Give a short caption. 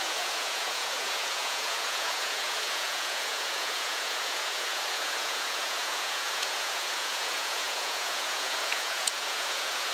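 Swollen, muddy river in flood after a storm, its water rushing and churning in a steady wash of noise.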